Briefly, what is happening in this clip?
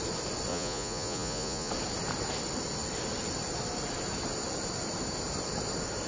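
Steady high-pitched chorus of insects.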